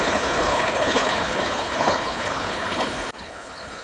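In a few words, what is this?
train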